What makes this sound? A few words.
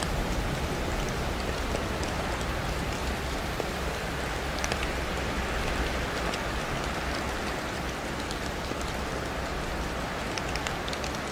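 rain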